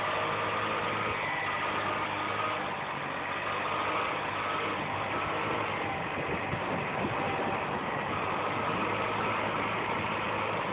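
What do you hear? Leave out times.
Motor scooter engine running during a ride.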